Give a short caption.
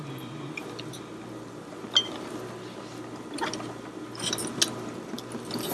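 Wire whisk beating a flour-and-egg batter in a glass bowl.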